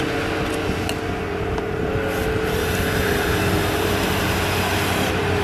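Cordless drill driving a screw through a plastic coping clip into the pool edge, its motor whining for a couple of seconds from a little before the middle and stopping shortly before the end, over a steady low mechanical hum.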